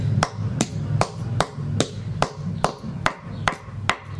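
A hand-held rock pounding a small metal spoon fishing lure against a concrete slab: hard, sharp knocks at an even pace of about two and a half a second.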